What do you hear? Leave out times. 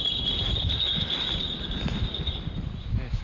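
Wind buffeting the microphone while walking along a woodland path, with scattered footstep crunches.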